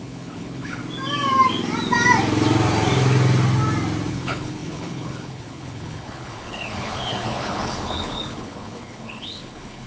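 Oriental magpie-robin singing in two spells of quick chirps, whistled slurs and warbling notes, with a lull in the middle. A low rumble swells and fades beneath the first spell.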